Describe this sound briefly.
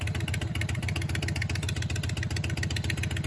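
Harley-Davidson Wide Glide's V-twin engine being test-run.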